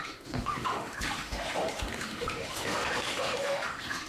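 Runny slime pouring from a plastic bucket over a person's head and splashing into a bathtub, a continuous wet pouring and splattering.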